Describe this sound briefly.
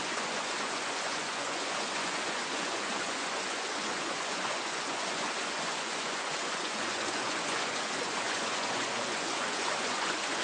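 Steady rushing of a flowing stream, an even wash of running water with no breaks or changes.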